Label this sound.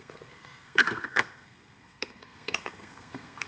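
plastic toy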